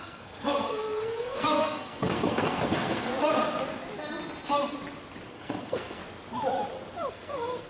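A dog whining and yipping, mixed with a person's voice. A louder burst of noise starts about two seconds in and lasts about a second and a half.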